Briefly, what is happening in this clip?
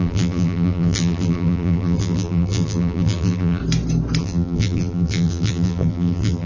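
Curved grooming shears snipping through a toy poodle's face and head hair: many quick, irregular metal snips in short runs with brief pauses, over a steady low hum.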